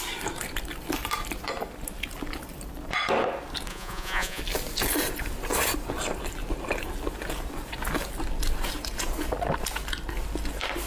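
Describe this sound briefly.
Cooked lobster shell being cracked and pulled apart by hand, making an irregular run of sharp crackles and snaps as the meat is torn out, with close-up chewing.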